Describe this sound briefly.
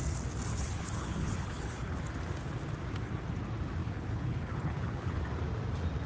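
Hot oil in an iron kadai sizzling as battered pieces deep-fry.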